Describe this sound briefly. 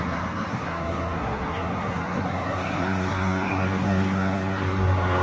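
Road traffic on a busy road: cars and motorbikes passing, engines humming and revving.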